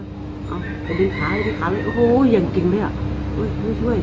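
Voices, with a drawn-out pitched call between about one and three seconds in, over a steady low hum.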